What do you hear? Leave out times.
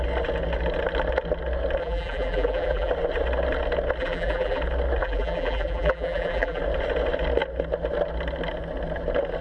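Steady rushing and rumbling noise of a bicycle riding over a packed-snow road, heard through a handlebar-mounted action camera: tyre rumble and wind on the microphone, with scattered small clicks and rattles.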